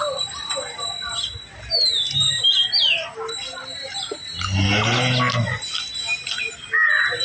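Birds chirping in short falling notes over a faint steady high tone. About five seconds in comes a low, drawn-out call lasting about a second, and a short louder sound comes near the end.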